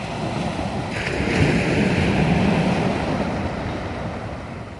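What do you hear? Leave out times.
Sea waves washing against shore rocks.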